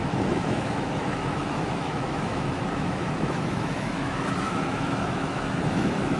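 Wind buffeting the microphone over a steady low rumble and the wash of harbour water.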